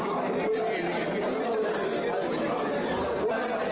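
Chatter of a crowd, many voices talking at once with no one speaker standing out.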